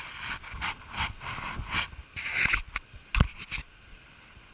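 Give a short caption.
Handling noise on a GoPro camera.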